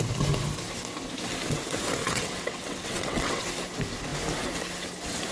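Chopped onion sizzling faintly in hot melted butter in a stainless steel pot, with small clicks and taps as more onion is pushed off a cutting board into it.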